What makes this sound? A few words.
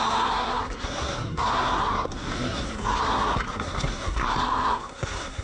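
breathing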